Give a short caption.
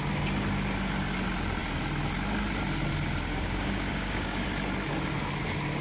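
JCB 3DX backhoe loader's diesel engine running under hydraulic load as the front loader bucket scoops sand and lifts it to the truck.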